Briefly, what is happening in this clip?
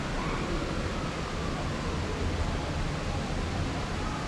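Steady rushing noise with faint distant voices over it.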